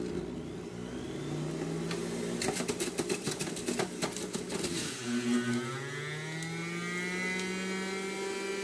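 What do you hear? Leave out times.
Kyowa juice extractor's motor switched on with a sudden start and running with a steady whine.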